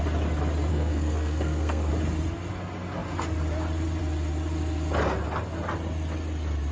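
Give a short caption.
Komatsu PC400-7 crawler excavator's six-cylinder diesel engine running with a steady low drone that drops and rises a few times as the machine works. Intermittent metallic clanks and squeals come from the steel tracks and working gear as it moves.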